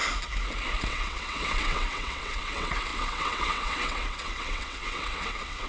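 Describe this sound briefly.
Snowboard sliding and scraping over snow during a run: a steady rushing hiss with a few sharp knocks.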